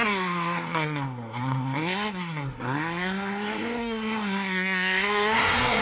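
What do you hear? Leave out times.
Race car's engine driven hard on a hill-climb run. The revs climb and fall again and again through gear changes and lifts for corners.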